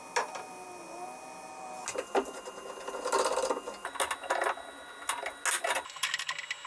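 Metal parts of an old cast-iron drill press being handled during disassembly: scattered clicks, clinks and short knocks, the sharpest about five and a half seconds in.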